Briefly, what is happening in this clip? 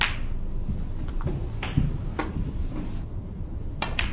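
Snooker balls clicking: the cue tip striking the cue ball and balls knocking together, a handful of sharp clicks.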